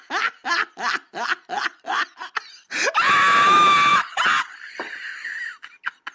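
A person laughing in quick rhythmic bursts, about five a second, for roughly three seconds, then a loud scream lasting about a second.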